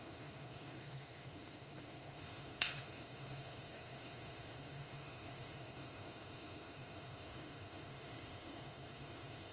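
A cricket trilling steadily, a high-pitched pulsing note, with one sharp click about two and a half seconds in.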